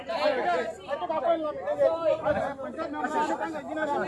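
Speech only: several men talking over one another in an argument.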